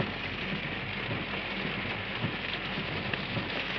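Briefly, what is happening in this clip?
Heavy rain pattering on a car's roof and windshield, heard from inside the cabin as a dense, steady patter of drop ticks.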